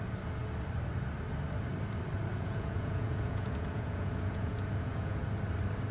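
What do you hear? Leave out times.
Steady low rumble of a car driving, heard from inside the cabin: engine and tyre noise on the road, with a faint steady hum above it.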